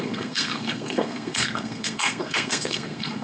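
Fried chicken wings being pulled apart by hand and chewed close to the microphone: a string of about eight sharp, separate crunches of the crisp breading.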